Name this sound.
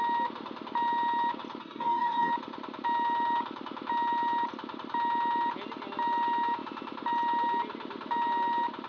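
warning hooter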